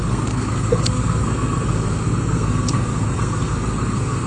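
Pickup truck and farm tractor engines idling steadily with a low, even hum.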